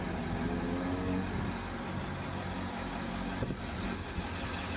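Heavy vehicle engine idling steadily with a low hum, the armored tornado intercept vehicle's engine. Its pitch rises slightly in the first second or so.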